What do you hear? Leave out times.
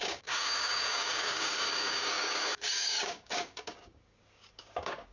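Cordless drill and cordless impact driver drilling and driving screws into plywood panels.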